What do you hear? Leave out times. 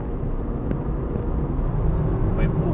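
Steady low road and engine rumble inside a moving car's cabin at highway speed.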